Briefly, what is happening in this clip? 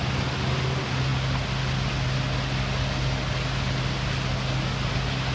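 Small outboard motor on an inflatable boat running under way at a steady, even pitch, over a steady hiss.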